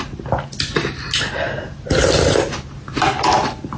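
A person eating noodle soup close to the microphone: chewing and mouth noises in a few short bursts, with a brief sharp click about a second in.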